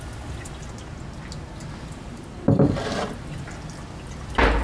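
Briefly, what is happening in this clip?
Water from a condenser hose trickling steadily into a lab sink, with a few faint clinks.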